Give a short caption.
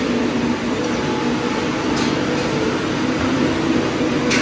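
Diesel engines of a wheel loader and tractor running steadily while the loader works, with wavering engine tones.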